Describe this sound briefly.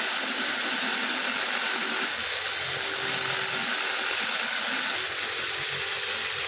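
Corded electric drill running steadily, spinning a small abrasive wheel against which a motorcycle camshaft lobe is held by hand and ground down to reshape its profile. A continuous high grinding hiss.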